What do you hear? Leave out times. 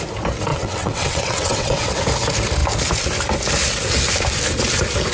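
Meat grinder crushing crisp onion-ring snacks and ridged potato chips: a steady, dense crackling crunch as the snack is ground and pressed out through the grinding plate.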